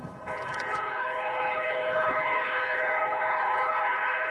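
Locomotive air horn sounding one long, steady multi-note blast that starts about half a second in.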